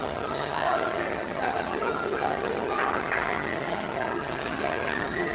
Allée Jean Lurçat, Juvisy-sur-Orge, France - Food market in Juvisy
Market atmosphere, indoor hall
Ambiance de marché, dans une halle
28 October 2017, ~13:00